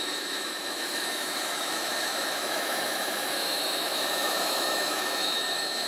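Single-wall corrugated plastic pipe extrusion line running: a loud, steady machine noise with a steady high whine over it.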